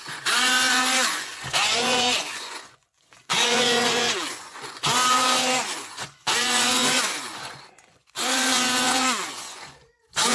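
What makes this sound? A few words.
hand blender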